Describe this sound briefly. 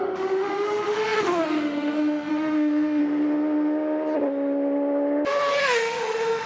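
Racing motorcycles passing at full speed one after another, engines revving hard, each engine note dropping sharply in pitch as the bike goes by. Several fly-bys follow in quick succession.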